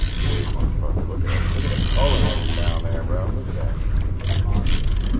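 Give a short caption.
Fishing reel winding line in on a big fish under load, a run of mechanical clicking and grinding over a steady low rumble.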